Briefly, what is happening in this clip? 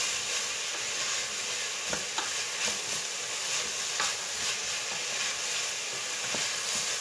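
Carrots, onion and garlic sizzling steadily in olive oil in a steel pressure-cooker pot while being stirred with a wooden spoon, the spoon knocking against the pot now and then.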